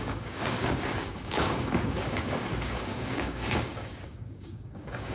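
Rustling and knocking as gear is handled inside a nylon backpack, with a handful of sharp clicks; the loudest comes about one and a half seconds in.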